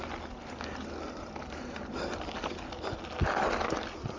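Mountain bike rolling over a dirt and gravel trail: tyres crunching on the surface with steady rattling and clicking from the bike. About three seconds in there is a thump and a short, louder burst of rattle.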